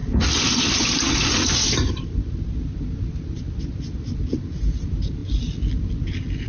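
Bathroom tap running for about a second and a half, then stopping, followed by faint scraping strokes of a Wolfman WR2 safety razor through lathered stubble.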